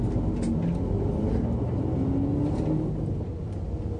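Steady low rumble of a moving vehicle heard from inside, with faint motor tones that rise and fall in pitch and a few light ticks.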